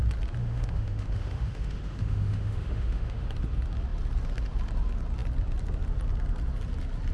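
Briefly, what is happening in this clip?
Footsteps walking on a wet street, under a steady low rumble on a small camera microphone.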